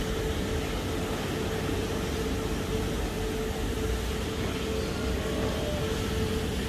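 A car-wash vacuum cleaner running steadily: a constant rush of air with a steady hum under it.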